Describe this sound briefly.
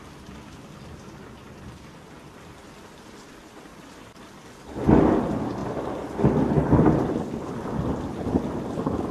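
Heavy rain falling steadily through a thunderstorm.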